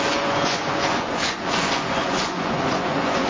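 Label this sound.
ambient noise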